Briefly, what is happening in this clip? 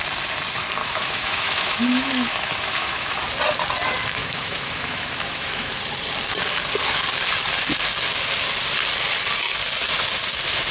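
Washed dried fish sizzling steadily as it fries in hot oil in a metal kadai. A few sharp clicks come in the later part, from a slotted ladle stirring against the pan.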